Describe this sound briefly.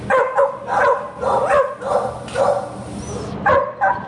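Dogs barking in a shelter kennel.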